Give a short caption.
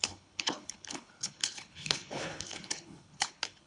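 Dust-absorber sticker dabbed repeatedly onto a smartphone's glass screen to pick up dust.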